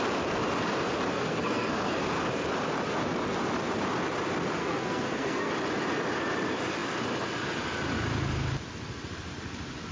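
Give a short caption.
Steady motor scooter riding noise: engine running with wind and road rush on a camera carried on the bike.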